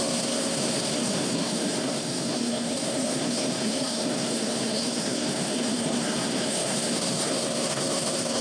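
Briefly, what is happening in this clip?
Parrot AR.Drone 2.0 quadcopter in flight: the steady whine of its four geared electric motors and propellers, wavering slightly in pitch as it manoeuvres.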